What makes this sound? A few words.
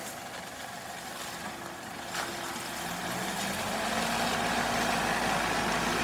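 SUV engine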